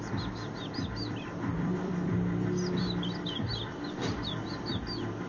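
Lovebirds chirping: quick series of short, high chirps in two bouts, the second starting about two and a half seconds in.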